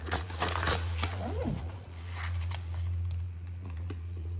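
Paper mail rustling with small clicks of handling at a metal post office box, over a steady low hum. A short vocal sound comes about one and a half seconds in.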